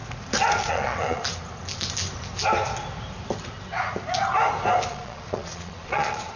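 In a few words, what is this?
dog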